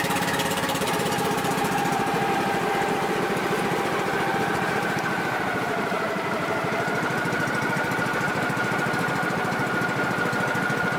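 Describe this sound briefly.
Outrigger boat's (bangka's) engine running loud and steady while underway, with a hiss across the top.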